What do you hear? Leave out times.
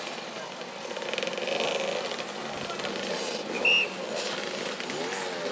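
Several motoball motorcycle engines idling and blipping at low speed.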